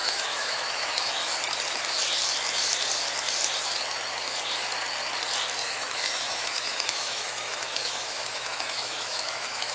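Model freight cars rolling past on model railway track, a steady clatter of small wheels with rapid light ticks over the rail joints, fading slightly as the train moves on.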